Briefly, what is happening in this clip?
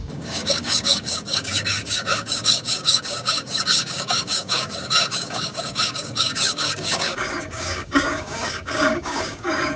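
Metalworking on a steel workpiece.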